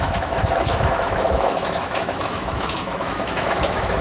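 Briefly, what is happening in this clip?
A whiteboard being wiped clean with an eraser and written on with a marker: soft rubbing and scuffing.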